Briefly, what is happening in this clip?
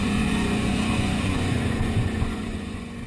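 Quad bike (ATV) engine running while riding a dirt trail, its pitch rising and falling with the throttle.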